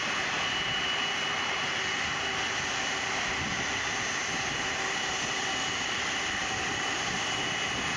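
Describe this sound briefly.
Airbus A330's jet engines running at taxi idle: a steady rushing noise with a faint high whine over it.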